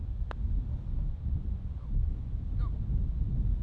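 Wind buffeting the microphone, a steady low rumble throughout. About half a second in comes a single sharp click: a putter striking a golf ball.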